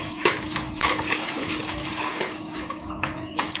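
Scattered plastic clicks and taps from a wifi router and its hinged antennas being handled on a table, with one sharp click about a second in and a few more near the end. A faint steady hum runs underneath.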